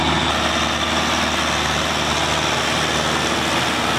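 Kubota tractor's diesel engine running steadily under load as it drags a rotary tiller through flooded paddy mud.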